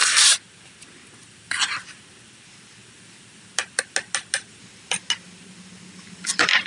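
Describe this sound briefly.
Plastic spoon scooping and tapping in a plastic tub of white embossing powder, with scattered light clicks and brief rustles as powder is sprinkled over a stamped paper strip.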